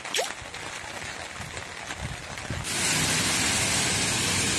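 Steady hiss of heavy rain falling on a wet road, starting suddenly about three seconds in. Before it there is a quieter outdoor background with a short rising sound near the start.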